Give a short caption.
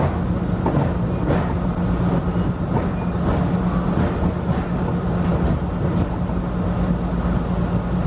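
Tobu Skytree Line electric commuter train running on elevated track, heard from the driver's cab: a steady low hum under continuous running noise, with irregular clicks from the wheels over rail joints and points.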